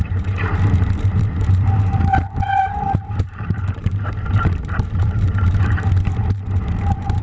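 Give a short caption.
Mountain bike ridden along muddy, snowy singletrack, heard through a GoPro: a steady low rumble of wind and tyre noise.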